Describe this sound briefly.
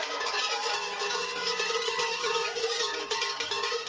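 Handheld cowbells shaken hard, clanging continuously.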